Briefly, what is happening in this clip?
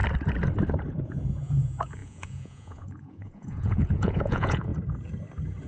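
Water splashing and sloshing at the surface.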